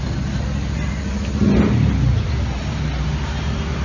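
Street traffic: a car engine's steady low rumble, swelling as a car passes close by just under two seconds in.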